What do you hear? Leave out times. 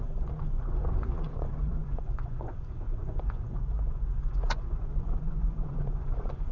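Jeep driving a rough, muddy dirt trail, heard from inside the cab: a steady low engine and drivetrain rumble, with frequent irregular knocks and rattles as it bumps over ruts and potholes.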